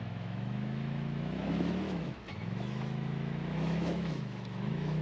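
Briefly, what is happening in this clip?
Polaris RZR side-by-side engine revving hard in about three surges, its pitch rising and falling, as the vehicle tries to climb off a rock and stump it is hung up on, tyres spinning in the dirt.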